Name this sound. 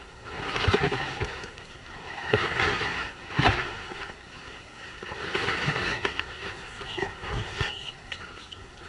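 angler wading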